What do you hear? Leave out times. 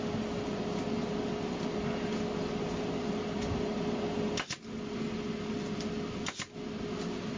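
Arrow PT50 pneumatic air stapler firing staples through foil bubble insulation into wooden rafters.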